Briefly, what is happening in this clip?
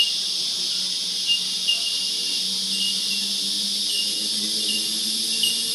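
Steady high-pitched insect chorus droning in a sunny garden.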